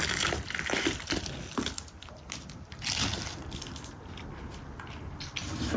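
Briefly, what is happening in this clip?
Whole roasted lamb being torn apart by hand: crisp, charred skin crackling and meat ripping from the carcass in irregular snaps and tearing sounds.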